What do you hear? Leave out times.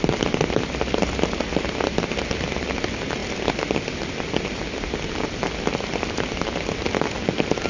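Steady rain.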